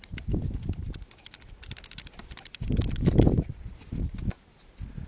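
Hand tools at work in the spark plug well of an Audi/VW 2.0 TFSI engine as the plug is loosened and drawn out: a quick run of light metallic clicks, over low rumbling thumps of handling.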